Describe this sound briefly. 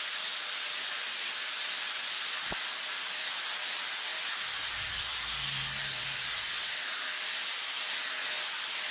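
Handheld angle grinder running steadily against the steel front axle, grinding and sanding it toward bare metal.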